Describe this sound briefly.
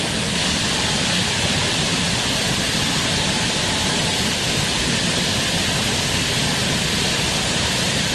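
Steady outdoor hiss, even and unchanging throughout, with no distinct calls, pecks or other events standing out.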